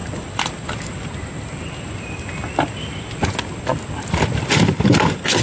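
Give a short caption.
Scattered knocks and clicks of gear being handled.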